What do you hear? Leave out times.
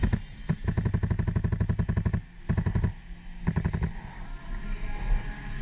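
Airsoft rifle firing: a couple of single shots.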